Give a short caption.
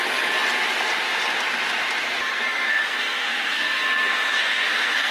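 Model Union Pacific diesel locomotives running on a model railroad.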